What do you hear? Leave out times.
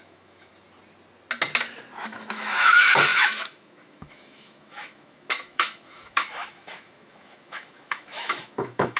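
A RockShox ZEB fork being handled and fitted into the head tube of an Evil Insurgent mountain bike frame: scattered light metal clicks, taps and rustles.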